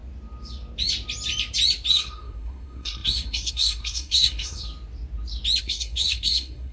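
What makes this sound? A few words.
songbird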